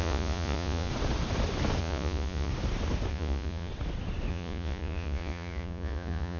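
Heavy wind buffeting the microphone of a camera mounted outside a moving Tesla Model 3, a steady low rumble with road noise underneath.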